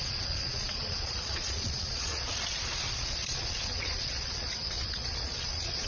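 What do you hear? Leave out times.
Steady, high-pitched insect drone of several tones at once, with a low rumble underneath and a couple of faint rustles.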